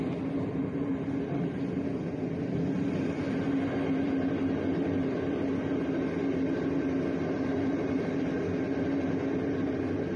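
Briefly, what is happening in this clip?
Express train running along the track, heard from inside a passenger coach: a steady rumble and rush of wheels on rail.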